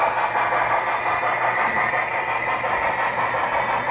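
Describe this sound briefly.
Model train, a Northern Pacific A-3 4-8-4 steam locomotive model hauling freight cars, running past on the layout track with a steady rolling and motor noise.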